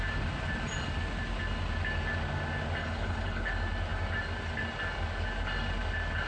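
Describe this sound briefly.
Pair of EMD-based NGT26CW-3 diesel locomotives approaching, the low diesel engine rumble growing steadily louder.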